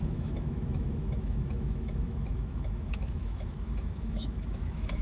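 Steady low road and engine rumble of a moving car, heard from inside the cabin.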